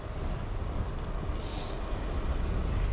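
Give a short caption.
Wind rushing over a handlebar-mounted action camera's microphone, with tyre and road noise, as a road e-bike rides along and picks up speed; the low rumble grows louder.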